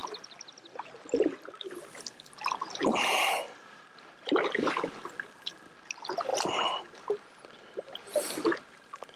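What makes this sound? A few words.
paddle splash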